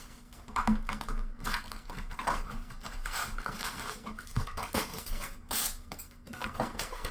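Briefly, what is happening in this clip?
Hockey card packaging being torn open by hand.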